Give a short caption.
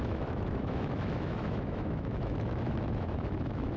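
Freefall wind rushing over a skydiver's camera microphone: a loud, steady roar of wind noise.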